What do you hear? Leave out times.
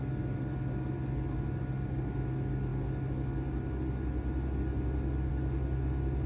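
Cabin noise of a Boeing 757-200 in the climb: its Rolls-Royce RB211 jet engines and the airflow make a loud, steady drone with several held tones.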